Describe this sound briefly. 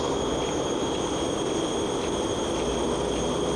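Forest insects droning steadily at several high pitches.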